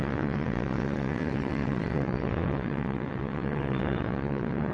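Kawasaki Fury 125 two-stroke motorcycle engine running steadily at cruising speed under heavy wind rush on the microphone. The sound cuts off suddenly near the end.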